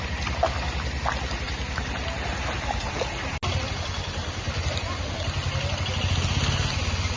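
Feet wading and splashing through floodwater on a road, with a couple of sharper splashes about half a second and just over a second in. A steady low rumble runs underneath.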